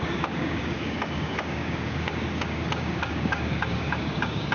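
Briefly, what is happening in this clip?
Vehicle engine running steadily at low speed.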